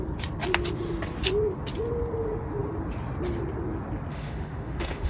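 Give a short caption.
A bird cooing: a long run of low notes, each rising and falling, repeated over and over.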